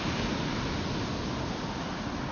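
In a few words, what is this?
ocean waves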